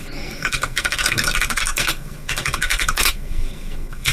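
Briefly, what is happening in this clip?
Typing on a computer keyboard in two quick runs of keystrokes.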